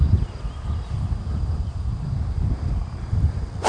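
A golf driver striking a ball off the tee: one sharp crack near the end, over a low steady rumble.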